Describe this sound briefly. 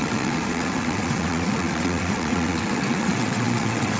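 Steady engine and tyre rumble of a car driving down a road, heard from inside the cabin.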